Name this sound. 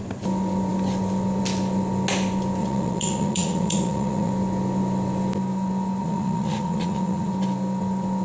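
hum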